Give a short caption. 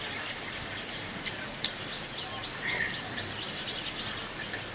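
A bird calling.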